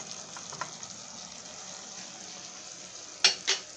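Chicken and celery frying in a stainless steel pot, a steady sizzle with a few light clicks of stirring early on. Near the end come two sharp knocks about a third of a second apart.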